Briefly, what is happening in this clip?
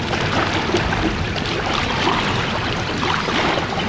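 Steady rushing, splashing noise of choppy lake water along the shore.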